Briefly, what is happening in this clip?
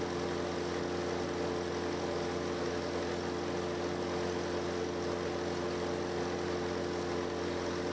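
1963 Lincoln SA-200 engine-driven welder, its four-cylinder Continental gasoline engine running steadily under welding load, with the steady hiss of a stick-welding arc burning 3/16-inch 7024 Jet-Rods. The engine holds its speed without bogging down or missing, the sign of a healthy machine on high range.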